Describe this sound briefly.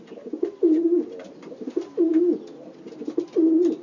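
Domestic pigeons cooing, a steady run of repeated, overlapping low coos.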